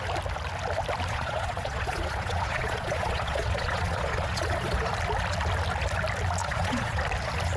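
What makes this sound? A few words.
running water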